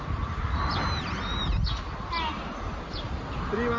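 Wild birds chirping and calling, including a run of quick falling chirps a little after two seconds in, over a low rumble that swells briefly just before two seconds.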